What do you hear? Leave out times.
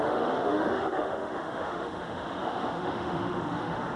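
Jumping combine's engine revving up.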